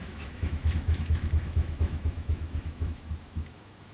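Desk microphone being handled or bumped: a quick run of low thumps and rumble, several a second, that starts about half a second in and stops just before the end.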